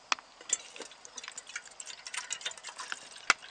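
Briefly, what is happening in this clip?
Aluminium camping kettle being handled: irregular metallic clinks and knocks as its lid is taken off and put back and the kettle is set onto a portable gas stove, with a little splashing of water.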